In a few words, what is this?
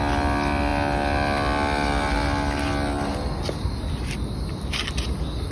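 cat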